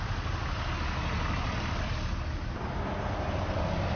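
Vintage tractor engines running steadily as the tractors drive past at low speed, one moving off while the next approaches and passes near the end.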